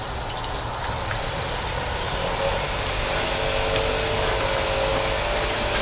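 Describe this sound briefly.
Steady hiss with a faint engine hum from neighbours' lawn equipment running in the background.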